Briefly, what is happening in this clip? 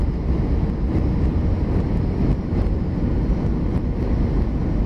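Steady roar of an Airbus A320's engines and airflow heard inside the cabin on final approach.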